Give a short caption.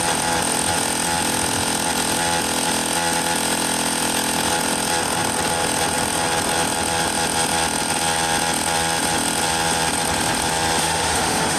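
PK80-type two-stroke motorized-bicycle kit engine running under load as the bike rides along.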